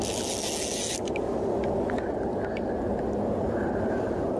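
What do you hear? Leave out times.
Steady low rumble of wind buffeting the microphone while a hooked smallmouth bass splashes at the surface.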